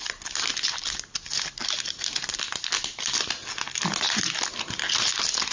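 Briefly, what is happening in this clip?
Foil trading card pack wrappers crinkling and tearing as they are ripped open and crumpled by hand.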